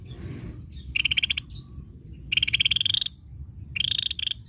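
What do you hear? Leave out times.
Cucak matahari calling.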